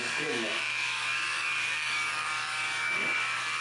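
Electric hair clippers running with a steady buzz while trimming the ends of straight hair to even the line.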